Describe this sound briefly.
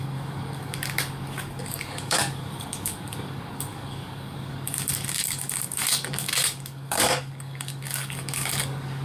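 Scissors snipping and a plastic Sky Flakes cracker wrapper crinkling.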